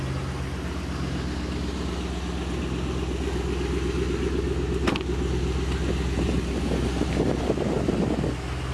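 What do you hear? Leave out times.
2009 Shelby GT500's supercharged 5.4-litre V8, fitted with a ported VMP Gen1 TVS supercharger, idling steadily.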